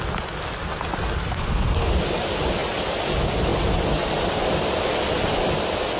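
Thunderstorm: steady rain falling, with a low rumble of thunder about two seconds in.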